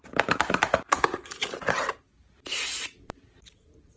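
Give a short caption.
Close-up handling of cosmetic packaging: noisy rustling and scraping that comes in two long runs.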